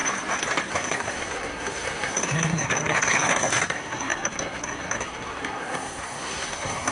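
Bottle-labeling line running: amber glass bottles clink against one another and the guides as the conveyor carries them along, over a steady machine hum with a faint high whine. The noise swells for a second or so around the middle.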